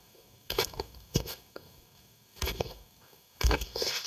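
Handling noise close to the phone's microphone: about four short knocks at irregular intervals with soft rustling between them, as the phone is held and reached for to end the recording.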